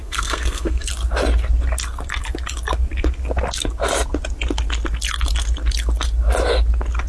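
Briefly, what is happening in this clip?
Close-miked eating of spicy noodle soup: wet chewing and mouth clicks throughout.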